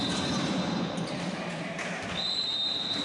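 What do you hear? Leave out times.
Basketball being played in a gym: the ball bouncing on the wooden court over a murmur of players and spectators.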